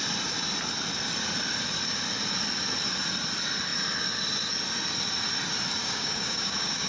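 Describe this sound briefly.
Propane tiger torch burning steadily, its flame held into a fire of wet wood to make it catch.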